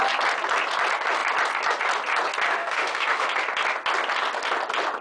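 A small audience applauding: many hands clapping in a dense, steady patter.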